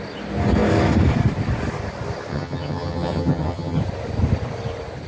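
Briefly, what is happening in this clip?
Wind buffeting the microphone in uneven low rumbles.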